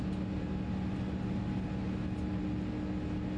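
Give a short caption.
Cabin noise of an Airbus A350-900 on its takeoff run and initial climb: the Rolls-Royce Trent XWB engines at takeoff thrust make a steady, loud drone over a deep rumble, with a steady low hum.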